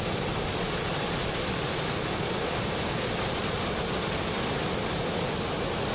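Ocean surf breaking, heard as a steady loud rushing, with wind buffeting the microphone.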